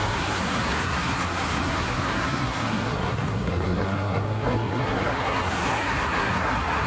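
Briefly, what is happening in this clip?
City road traffic: a steady rumble of car engines and tyres on the road.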